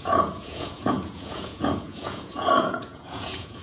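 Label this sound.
grinding stone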